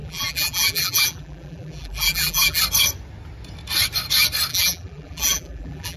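Hand file rasping across a steel hacksaw blade clamped in a bench vise, in bursts of several quick strokes with short pauses between the bursts.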